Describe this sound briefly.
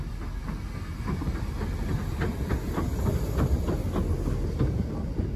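Steam-hauled train running on jointed track.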